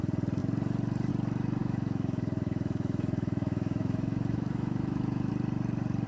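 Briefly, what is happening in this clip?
Motorcycle engine running steadily at low, even speed, heard from on board the bike.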